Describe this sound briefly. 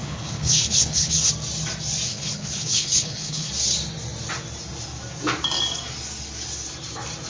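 Dish scrubber rubbing back and forth over glazed ceramic wall tiles and grout lines in quick repeated strokes, scrubbing off dried detergent paste and black grime.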